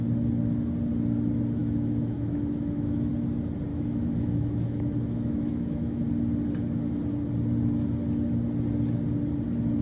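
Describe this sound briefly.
A steady, low mechanical hum, like a motor or engine running, made of a few held tones, some of which drop out and come back.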